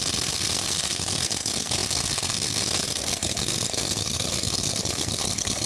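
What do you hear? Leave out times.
Phantom Fireworks Crown Jewel ground fountain spraying sparks with a loud, steady hiss.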